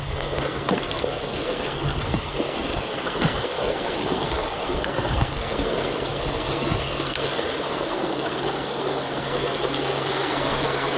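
Creek water rushing steadily over a shallow riffle, with two short sharp clicks, about five and seven seconds in.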